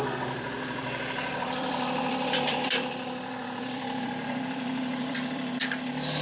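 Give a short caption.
TYM T264 compact tractor's diesel engine idling steadily.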